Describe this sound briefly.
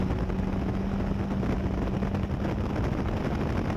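Front-wheel-drive dirt-track race car's engine heard from inside the cockpit at racing speed.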